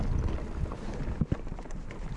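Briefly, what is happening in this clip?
Heavy wind buffeting the microphone of a rider moving fast.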